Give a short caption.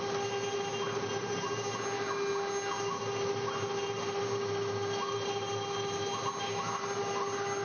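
Spindle of a Twitte 737-series CNC rotary milling machine running at a steady high-pitched whine while its fine carving bit mills a wooden baluster, with an irregular crackle from the cutter chipping the wood.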